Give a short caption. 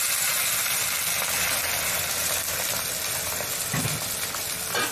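Food frying in a hot pan, a steady sizzle of oil.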